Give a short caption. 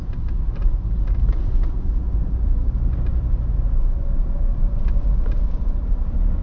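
In-cabin sound of a BMW 530d E39's 3.0-litre straight-six turbodiesel driving along, with a steady low road and tyre rumble.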